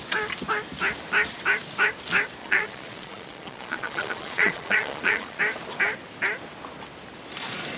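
Goose honks in two runs of evenly spaced calls, about three a second, the second run beginning about four seconds in.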